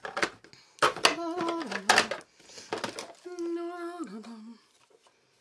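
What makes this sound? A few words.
singing woman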